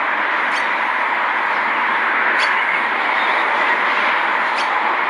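A steady, fairly loud hiss with a few faint sharp clicks spaced a second or two apart.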